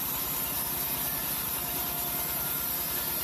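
Homemade bandsaw sawmill running steadily, its blade ripping lengthwise through an old teak plank. Under the cutting noise there is a fast, even low pulse from the machine's drive.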